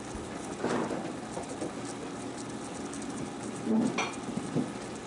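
Ground beef sizzling steadily as it browns in its own grease in an enamel stockpot, with two brief louder sounds, one about a second in and one around four seconds in.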